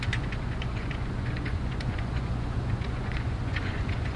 Eckernförder Str., Kiel, Deutschland - Flags in the wind
Flags on poles in the wind at night on a street, distant humming noise of traffic. Binaural recording, Zoom F4 recorder, Soundman OKM II Klassik microphone